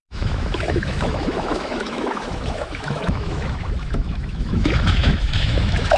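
Water lapping and splashing against a plastic sit-on-top kayak hull, with some wind on the microphone. The sound drops out completely for a moment just after the start.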